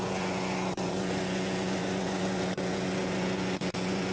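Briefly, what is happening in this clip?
Engine-driven vacuum unit of an oil-spill recovery system running steadily: a steady hum under a broad rushing noise.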